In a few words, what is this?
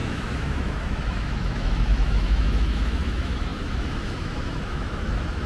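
street traffic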